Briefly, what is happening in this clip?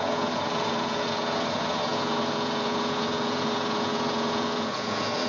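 Milling machine end mill taking a facing cut on small metal parts clamped in a vise, a steady metal-cutting sound. The cut takes 1.6 mm off each face.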